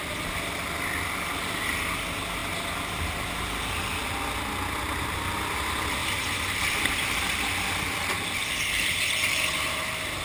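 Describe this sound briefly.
Go-kart running at speed, its motor note gliding up and down with the throttle over a steady rushing noise.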